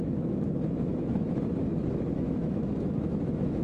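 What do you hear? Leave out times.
Airbus A319 cabin noise on its takeoff roll on a wet runway: a steady, loud rumble of the engines and the wheels.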